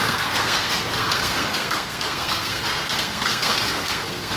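Outdoor forest ambience: a steady hiss that swells and fades unevenly, with no single clear source standing out.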